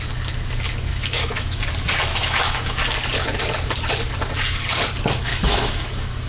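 Foil wrapper of a Bowman baseball card pack crinkling and tearing as it is ripped open and pulled apart, a dense run of irregular crackles that is loudest in the middle.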